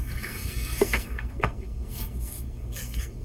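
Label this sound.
plastic parts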